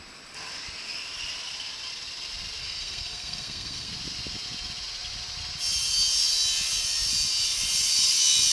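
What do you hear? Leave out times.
Fire engine's diesel engine running as it pulls up and stops.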